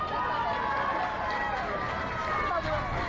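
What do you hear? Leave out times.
Several indistinct voices calling out and talking over one another across an open ball field, with no clear words.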